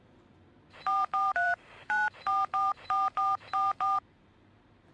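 Telephone keypad tones dialing a number: ten short two-note beeps in quick succession, with a brief pause after the third.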